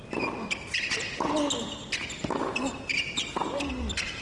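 A tennis rally on a hard court: rackets strike the ball about once a second, with ball bounces in between. Players' short grunts come with the shots, and sneakers squeak on the court surface.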